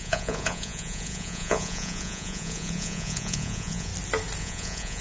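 Round bread slices deep-frying in ghee in a kadhai, a steady sizzle as they fry toward reddish-brown. A few light clicks come as a slotted spoon turns them against the pan.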